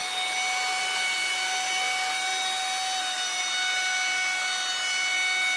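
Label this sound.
router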